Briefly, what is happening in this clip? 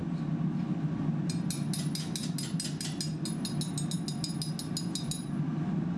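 Glass-bead furnace fire running with a steady low rushing noise.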